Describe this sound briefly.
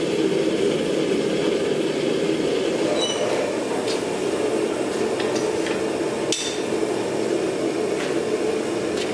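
A hand hammer strikes a handled top tool laid on hot wrought iron on the anvil.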